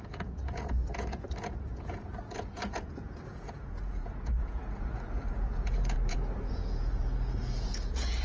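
Scattered small clicks and rattles of hands and tools working the tail light's fastenings and wiring in a car trunk. A low steady hum comes in about halfway through.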